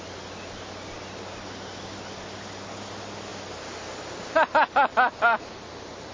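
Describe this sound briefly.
Ocean surf washing onto the beach, with wind on the microphone.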